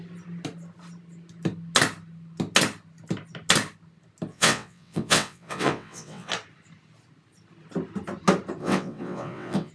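A nail gun firing nails into wood as a drawer front is fastened on: a series of sharp shots, each under a second apart, then a short lull and two more shots near the end. A low steady hum runs underneath.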